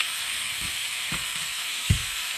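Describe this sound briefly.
Steady hiss of water falling and rushing from a small waterfall into the reservoir. A few short low thumps cut through it.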